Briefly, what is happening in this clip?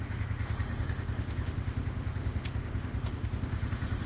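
A small engine running steadily with a low drone.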